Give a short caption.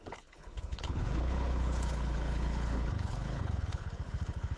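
Scattered clicks and knocks of handling.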